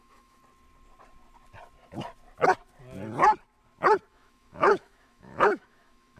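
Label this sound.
dog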